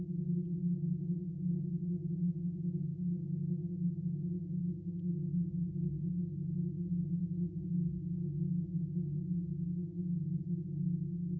Old Concrete Rd, Penrith, UK - Wind in wires
Wind in electricity wires. recorded with 2x hydrophones